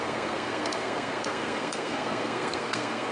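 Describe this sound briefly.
Scattered small clicks and taps of a screwdriver on the screws and housing of a Singer 306K sewing-machine motor being screwed together, over a steady low hiss.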